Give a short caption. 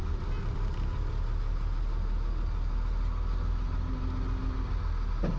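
Chenglong concrete mixer truck's diesel engine running steadily under way, heard from the driver's cab as a constant low rumble with a steady engine drone.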